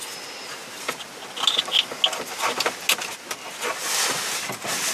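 Plastic wiring-harness connectors and loose wires being handled and pushed together: a few sharp plastic clicks, the loudest about three seconds in, over a light rustle of wires.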